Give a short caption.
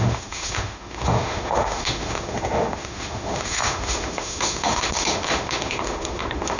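Raw potato slices and vegetable pieces being pushed around by hand in a glass baking dish, in irregular clicks, knocks and rustles.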